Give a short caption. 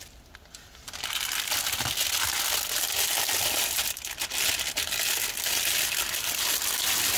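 Clear plastic packaging crinkling and rustling as it is handled and pulled around a doll.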